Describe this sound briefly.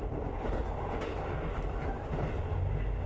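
Diesel railcar running along the line, heard from on board: a steady rumble of engine and wheels on rail, with scattered clicks of the wheels passing over rail joints.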